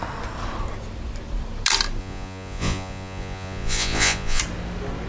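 A Canon FTb film SLR firing once at 1/500 s, a single sharp click from its cloth focal-plane shutter and mirror about two seconds in. About two seconds later comes a quick run of several lighter mechanical clicks from the camera body.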